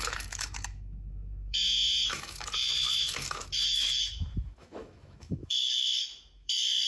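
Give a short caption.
Fire alarm horns sounding the temporal-3 evacuation pattern.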